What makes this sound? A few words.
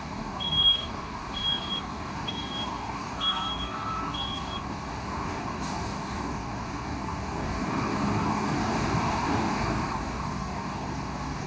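box truck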